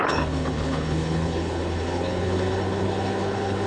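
Steady low electrical hum of several held tones, with a brief quick cluster of small metallic clicks right at the start as small metal reel parts are handled.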